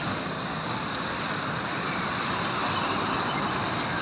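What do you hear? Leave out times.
Steady road traffic noise, an even rush of passing vehicles with no single event standing out.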